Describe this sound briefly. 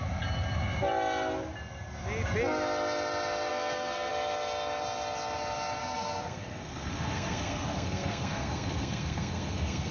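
Diesel locomotive horn sounding several blasts as a freight train approaches.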